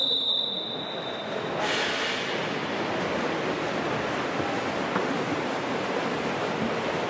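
Water polo referee's whistle: one long, steady, high blast lasting a little under two seconds. It gives way to a steady rushing wash of splashing water and pool-hall noise.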